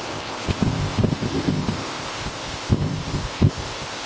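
Wind buffeting the microphone, an uneven low rumble that comes and goes in gusts.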